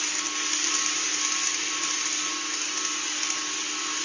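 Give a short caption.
Model train running along the layout track, a steady motor whir with wheel-on-rail hiss, fading slowly as it moves away.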